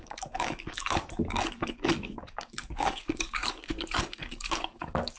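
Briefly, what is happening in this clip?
Crunching and chewing of a chocolate-coated ice cream bar, the crisp chocolate shell crackling through repeated bites with brief pauses between them.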